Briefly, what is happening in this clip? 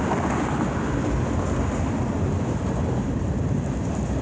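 Freight cars of a CN freight train rolling steadily past, a continuous noise of steel wheels running on the rails.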